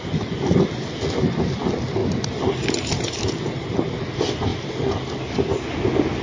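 Wind buffeting the microphone: an uneven, gusty low rumble, with a faint crackle about two and a half seconds in.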